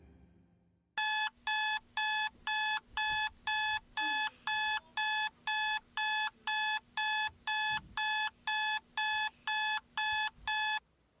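Smartphone alarm beeping in a steady, evenly spaced pattern, about two high beeps a second, stopping abruptly as it is switched off.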